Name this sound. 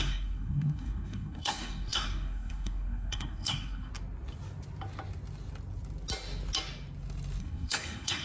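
torque wrench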